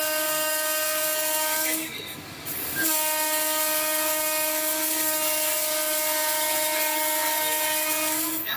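Electric locomotive's horn heard from inside the cab in two long blasts: the first is already sounding and stops about one and a half seconds in, the second starts about a second later and holds steady for over five seconds. Steady running noise of the moving locomotive lies underneath.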